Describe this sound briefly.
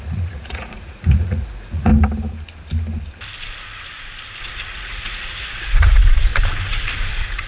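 Choppy water lapping and splashing against a kayak hull, with scattered knocks and several low thumps.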